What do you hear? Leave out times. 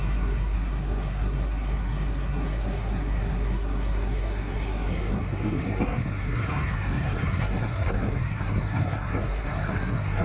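Fishing boat's engine running with a steady low drone.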